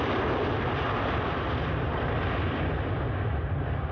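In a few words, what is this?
jet engine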